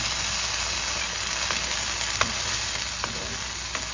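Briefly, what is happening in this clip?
Frozen green peas and chopped onion sizzling in hot olive oil in a steel wok, stirred with a wooden spatula that scrapes and taps against the pan.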